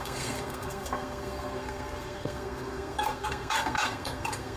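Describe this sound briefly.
Slag being scraped and brushed off a flux-core root-pass weld on a steel plate.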